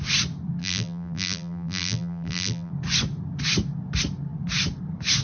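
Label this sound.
rubbing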